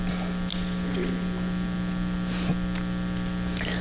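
Steady electrical mains hum with a faint click about two-thirds of a second in.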